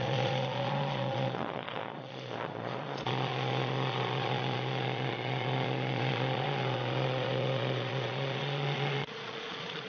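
Small boat outboard motor running at a steady speed, briefly washed over by a rush of water and wind noise about one and a half seconds in. Near the end it throttles back and its sound drops away, leaving water and wind.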